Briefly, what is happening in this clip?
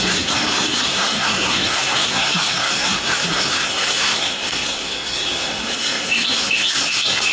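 Hand scrubbing and water splashing on an elephant's foot as it is washed with a garden hose, a rapid run of short rubbing strokes.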